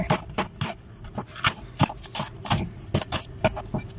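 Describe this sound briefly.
Chef's knife chopping a green bell pepper on a plastic cutting board.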